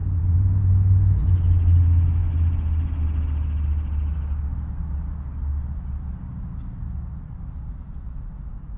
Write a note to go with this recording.
A tiny neighborhood park with a dog trail. This recording was taken in the woods near the end of the trail. Lots of birds are heard in this recording. Airplanes and traffic in the background are also present. Plant matter can be heard dropping from the trees as the birds fly by. [Tascam DR-100mkiii & Primo EM-272 omni mics w/ improvised jecklin disk]